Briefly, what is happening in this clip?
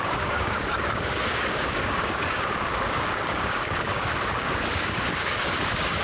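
Steady rushing noise of a boat underway: water moving past the hull and wind over the microphone.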